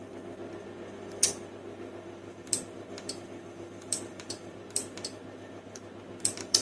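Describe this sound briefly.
Sharp clicks of a two-channel remote-control relay board switching on and off as buttons on its keyfob remote are pressed, about a dozen clicks at irregular intervals, over a low steady hum.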